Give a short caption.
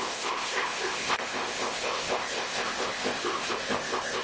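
Three-cylinder LNER Peppercorn A1 Pacific steam locomotive 60163 Tornado running slowly past, its cylinder drain cocks hissing steam.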